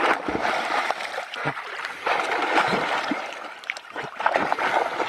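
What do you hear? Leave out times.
Dogs swimming and splashing through muddy dam water.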